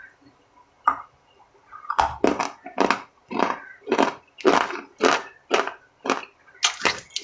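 Close-up chewing of a crunchy food: a couple of sharp cracks, then steady crunching bites about twice a second from about two seconds in.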